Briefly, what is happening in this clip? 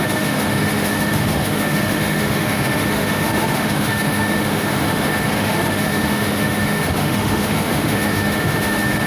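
Tractor engine running steadily under load while driving a Hesston round baler along a hay windrow.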